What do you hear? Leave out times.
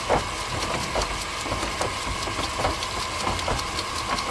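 A sailing boat's anchor windlass hauling in the anchor chain: a steady motor hum with the chain links clattering through, over a low engine rumble.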